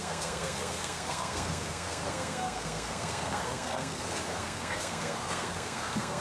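Steady hiss of background noise with faint voices of other people talking under it.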